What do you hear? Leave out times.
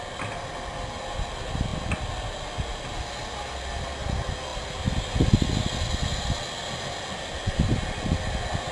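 Small steam tank locomotives moving slowly while shunting.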